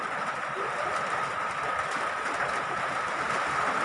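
Steady rushing background noise with a thin, steady high whine running through it. No distinct event stands out.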